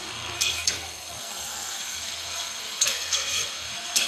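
A spatula scrapes and knocks against a frying pan as a potato, cauliflower and soya-chunk curry is stirred, over a steady sizzle of frying. Quick clusters of scraping clicks come just after the start, about three seconds in, and again near the end.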